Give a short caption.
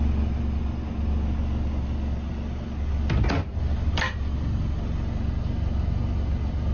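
Galley cupboard doors under a boat's sink being opened.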